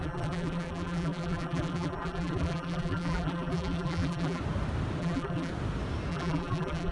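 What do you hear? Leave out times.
Steady low rumble and hiss of underground station ambience, even throughout with no distinct events, and faint voices in the background.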